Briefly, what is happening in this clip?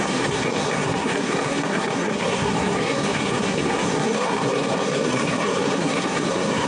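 A steady, dense, engine-like roar of street-stall background noise.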